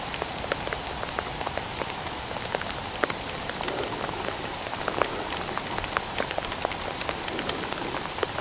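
Steady rain pattering, with many individual drops ticking at irregular moments.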